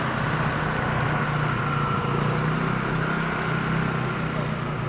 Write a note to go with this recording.
In the temple square, Birds singing, Traffic Sound, Zoom H2n MS+XY